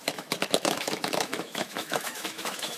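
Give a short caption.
Several people running on tarmac and grabbing bicycles off the ground.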